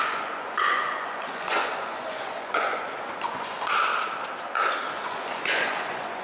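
A rally of pickleball paddles striking a plastic ball: about seven hollow pocks roughly a second apart, each with a short ringing echo from the roofed court.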